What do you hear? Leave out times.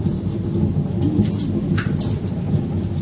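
Wood fire crackling: scattered sharp pops and ticks over a low steady rumble.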